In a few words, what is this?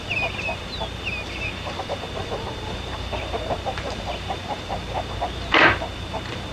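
rooster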